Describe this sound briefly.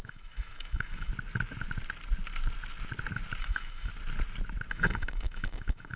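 Mountain bike riding over a dirt trail: tyres rumbling on the ground, wind buffeting the microphone, and the bike rattling with many sharp knocks and clicks over bumps.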